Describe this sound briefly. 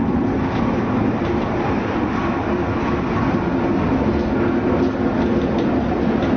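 Zecca–Righi cable funicular car running up its tunnel.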